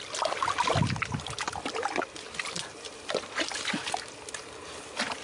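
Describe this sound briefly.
Gloved hands and rubber boots working in shallow muddy water: irregular splashes, sloshes and wet squelches of mud.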